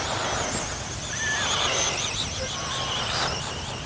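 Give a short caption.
Electric 1/10-scale 2wd off-road RC buggies racing.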